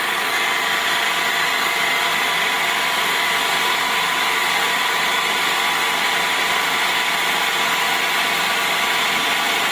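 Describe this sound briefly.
Automatic wood-turning copy lathe running steadily: a motor whine of several steady pitches over a constant rushing machining noise.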